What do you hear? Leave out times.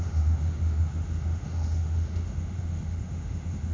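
Low, steady rumble of a State Railway of Thailand train moving away along the track just after passing.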